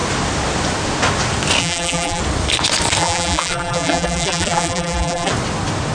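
Paper masking tape crinkling and crackling as it is pulled from the roll and pressed around a spark plug. A scatter of sharp crackles starts about half a second in and is densest in the middle.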